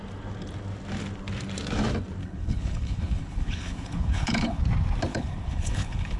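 Wind rumbling on the microphone over open water, with scattered short knocks and rustles as a gar is worked free of a tangled landing net on the boat's deck.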